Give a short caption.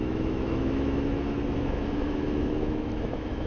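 Triumph Tiger Explorer 1200's three-cylinder engine running at road speed under a steady rush of wind noise, with a constant low rumble. Its pitch climbs a few times as the bike accelerates.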